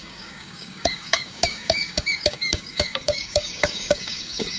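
Wooden pestle pounding fresh green chillies, coriander and mint in a wooden mortar: a run of sharp knocks, about three or four a second, starting about a second in and stopping at about four seconds.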